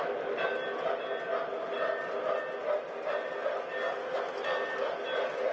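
Lionel O-gauge model train running along the layout track: a steady motor hum and wheel rumble with faint clicking over the rails.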